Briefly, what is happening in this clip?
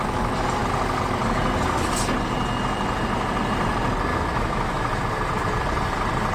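Heavy diesel engines of a Claas Torion wheel loader and a dump truck working at a silage pile, running steadily, with the engine pitch rising and falling as the loader revs while it lifts and moves.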